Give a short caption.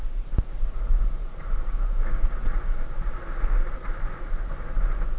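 Wind buffeting the microphone of a camera moving along a paved road, with steady road rumble and no engine note.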